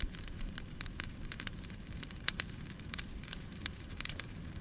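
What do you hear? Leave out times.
Bonfire crackling: dense, irregular snaps and pops over a low, steady rush.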